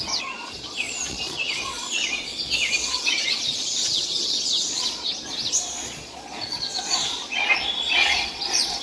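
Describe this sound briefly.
Many small birds chirping and calling together in a busy, continuous chorus, with a few sharp clicks.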